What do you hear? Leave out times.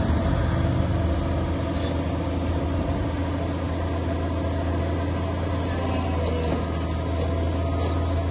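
Caterpillar D5 crawler dozer's diesel engine running steadily as the machine moves about on its steel tracks.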